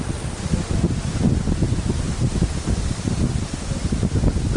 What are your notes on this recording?
vento tra il granoturco a Villastanza (settembre 2007)